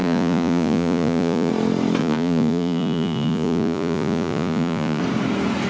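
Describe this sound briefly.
Steady road-traffic noise.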